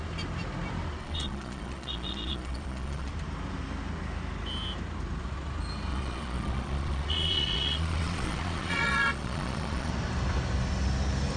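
Steady engine and road rumble heard from inside a moving vehicle's cab, with vehicle horns hooting in several short toots, the loudest and longest about seven and a half seconds in.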